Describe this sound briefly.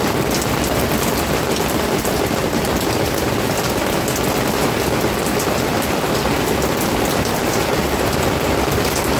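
Steady rain falling, with many separate drops tapping close by throughout.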